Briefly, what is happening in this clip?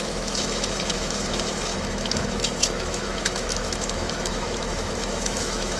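Bacon sizzling in a frying pan on a small propane camp stove, a steady hiss.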